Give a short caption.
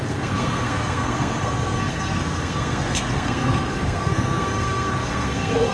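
Night ambience: a steady low rumble of distant traffic under a high, even, pulsing cricket trill.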